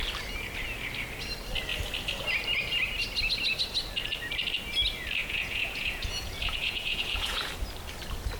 Tuczno near Poznan, Steszewskie Lake
standing at the shore, very close to water, picking up lake and forest ambience